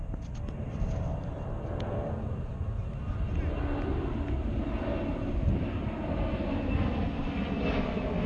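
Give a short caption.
Airplane passing overhead.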